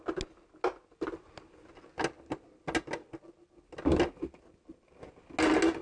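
A plastic splash guard clicking and knocking against the head of a Kenwood Titanium Chef Baker XL stand mixer as it is being fitted. The short clicks are scattered, with a cluster of knocks about four seconds in and another near the end.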